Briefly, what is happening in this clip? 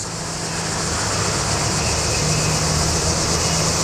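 Steady high-pitched trilling of an evening insect chorus.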